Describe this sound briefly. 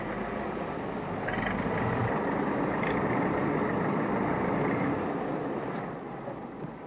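Motorboat engine running steadily at speed.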